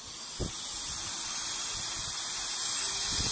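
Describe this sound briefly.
Cordless handheld air duster/vacuum's high-speed motor running.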